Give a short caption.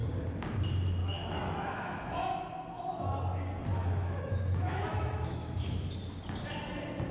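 A basketball being bounced on a hardwood gym floor, with short high sneaker squeaks and indistinct players' voices in a large gym hall.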